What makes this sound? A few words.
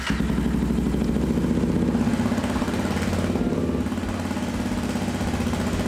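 motorcycle engine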